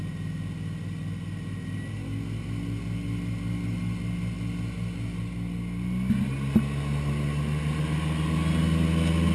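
Airboat engine and propeller running steadily, then opened up about five and a half seconds in, growing louder with a rising pitch as the boat speeds up over the marsh.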